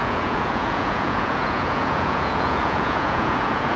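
Single-decker city bus driving along a road in traffic, its engine and tyre noise a steady, even rumble.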